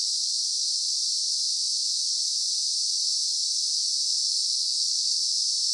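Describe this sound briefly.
Daytime insect chorus: a dense, steady, high-pitched drone of many insects that never breaks or changes.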